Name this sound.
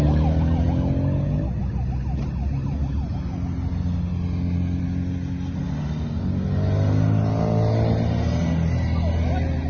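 car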